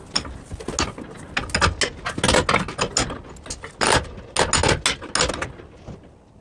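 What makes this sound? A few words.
torch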